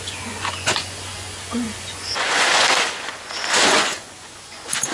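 Handling sounds of a folding camp chair being opened: a sharp click about a second in, then rustling and a louder brushing swish near the middle, with a few light clicks later.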